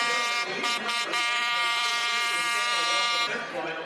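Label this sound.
horn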